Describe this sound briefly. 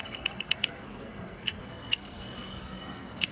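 Sharp short clicks over faint stadium background noise.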